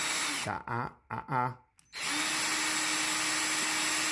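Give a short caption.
Electric drill boring a pilot hole down into a wooden ladder rail.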